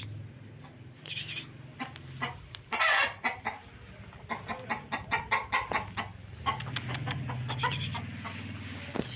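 Chickens clucking in a run of short, quick calls, with one louder call about two and a half seconds in.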